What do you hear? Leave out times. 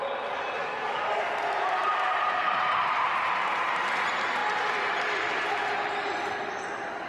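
Basketball being dribbled on a hardwood court in a large, echoing gym, with players and coaches calling out.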